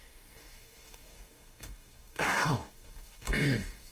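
A man coughing twice, the first cough about two and a half seconds in and the second about a second later, each lasting about half a second.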